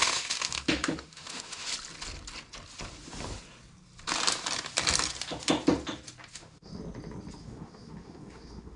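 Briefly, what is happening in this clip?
Kitchen sounds in turn.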